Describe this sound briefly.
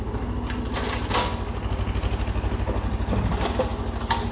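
Hitachi excavator's diesel engine running steadily, with sharp knocks and clanks at irregular moments.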